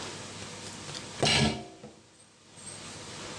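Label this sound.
dough handling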